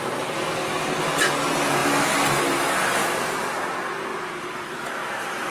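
An engine running steadily, with one sharp click about one and a half seconds in.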